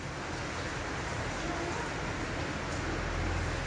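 A steady rushing hiss of noise that swells over about the first second and then holds.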